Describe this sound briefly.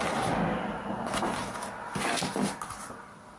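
Stiff pages of a hardbound album turned and the cover closed.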